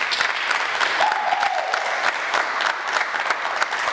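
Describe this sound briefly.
A handful of people clapping hard and continuously.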